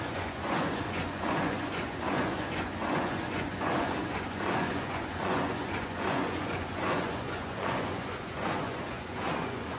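G460B paper assembling (collating) machine running, with a regular swish and clatter repeating a little more than once a second as it cycles.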